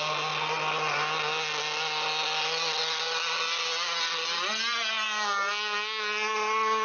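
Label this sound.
RC boat engine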